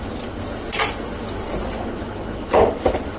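Kitchen utensils handled on a counter: a light click about half a second in, then two knocks about a second apart near the end, as a metal box grater is set down into a bowl.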